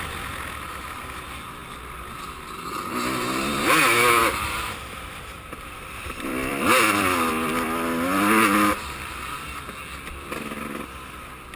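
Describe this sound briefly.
Motocross bike engine at race pace, heard from the rider's helmet, its revs rising and falling in about four strong surges, with wind noise on the microphone.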